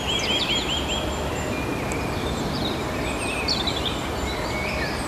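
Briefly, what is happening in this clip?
Songbirds singing over a low steady outdoor background.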